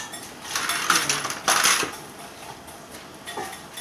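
Plastic toy train cars and track clattering and clicking as they are handled and set onto the track, with a dense run of clatter from just under a second in to about two seconds in, then a few scattered clicks.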